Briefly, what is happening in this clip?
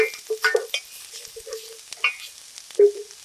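Sliced Japanese long onion (negi) sizzling in hot oil in an enamel pot. A wooden spoon stirs it, with many short scrapes and knocks against the pot, some of them ringing.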